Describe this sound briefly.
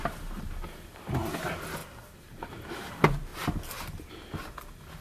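Scattered knocks and clicks, a few of them sharp, with a brief rustle, as a smoke detector tester is handled and fitted over a ceiling smoke detector.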